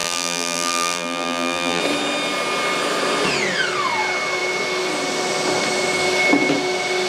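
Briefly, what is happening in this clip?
Small job-site table saw ripping thin strips of ash and walnut, its motor whining steadily.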